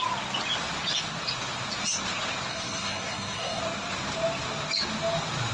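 Small birds chirping faintly over a steady outdoor hush, with two sharper, louder chirps standing out, one near the middle and one later on.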